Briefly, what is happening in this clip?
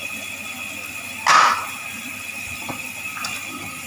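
Kitchen tap running into a stainless steel sink while dishes are washed by hand.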